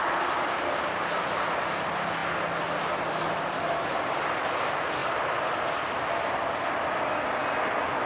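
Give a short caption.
Jet engine noise from a Boeing 777 freighter's GE90 engines on final approach, heard at a distance as a steady rush with faint steady tones.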